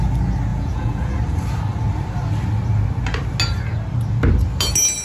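Metal pry bar knocking and clinking against a fiberglass helmet shell and its mold as the shell is levered off: a few light taps, a heavy thud about four and a half seconds in, then a ringing metallic clink near the end. A steady low rumble runs underneath.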